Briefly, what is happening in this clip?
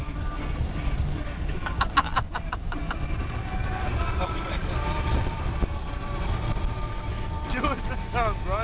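Steady low road and engine rumble inside a moving van's cabin, with people's voices over it.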